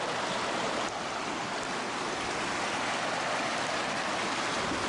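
Shallow creek rushing over rocks: a steady water sound that drops slightly in level about a second in.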